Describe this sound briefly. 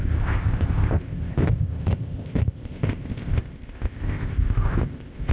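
Heavy wind buffeting a helmet-mounted camera microphone at full gallop.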